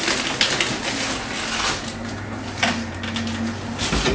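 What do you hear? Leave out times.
Knocks and rustling as someone stands on a wooden chair, handling bags hung on hooks.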